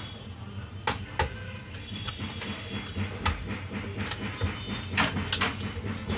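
Plastic snap clips of an HP 14-am095tu laptop's case clicking loose as the palmrest is pried off the base around its edge. The sharp clicks come singly and scattered, the loudest right at the start and a quick run of three near the end, over a low steady hum.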